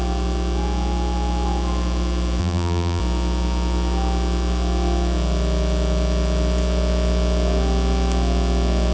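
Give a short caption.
Steady electrical mains hum.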